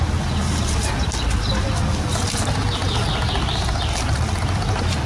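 Outdoor ambience: a steady low rumble with faint bird chirps about two and a half seconds in and a few light clicks.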